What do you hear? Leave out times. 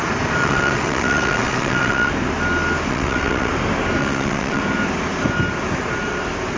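Medium Tactical Vehicle Replacement truck's diesel engine running while its reversing alarm beeps in a steady series.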